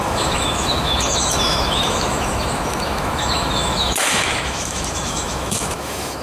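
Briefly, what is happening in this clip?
Birds calling in the background.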